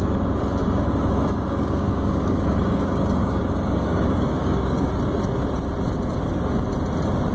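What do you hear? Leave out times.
A car's engine and tyres running steadily, heard from inside the cabin while driving on a snow-covered road; the noise is low and even, with no breaks.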